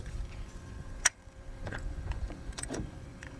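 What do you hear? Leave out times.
Baitcasting reel being cranked while a lure is retrieved.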